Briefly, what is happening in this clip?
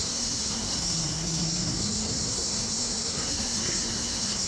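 Insect chorus of crickets: a steady high-pitched chirring throughout.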